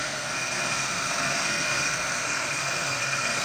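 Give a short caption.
Avid CNC router's spindle running with a steady high whine while a tapered carving bit cuts a pocket into a wood block.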